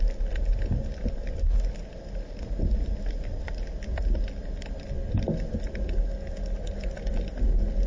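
Underwater sound picked up through a camera's waterproof housing: a steady low rumble of moving water with scattered faint clicks and a few louder surges every couple of seconds.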